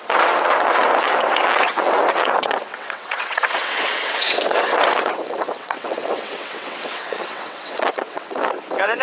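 Strong wind and lake waves breaking on a rocky shore: a loud, gusting rush that swells and fades. A voice comes in near the end.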